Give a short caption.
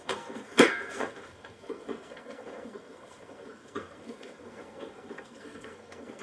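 A Phillips screwdriver tightening the screws that fix the bracket to the back of a satellite mini-dish.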